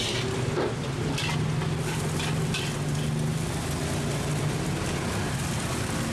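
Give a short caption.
Food sizzling and frying in a wok over a gas burner, as a steady crackling hiss.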